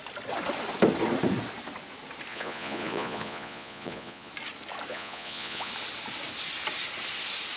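Canoe paddle strokes dipping and splashing in the water, irregular, with a louder splashing stroke about a second in, over a steady hiss.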